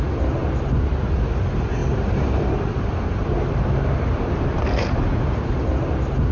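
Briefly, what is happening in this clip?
City street ambience: a steady rumble of road traffic.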